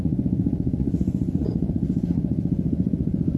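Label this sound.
engine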